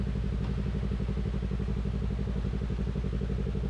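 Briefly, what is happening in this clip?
Motorcycle engine running steadily while under way.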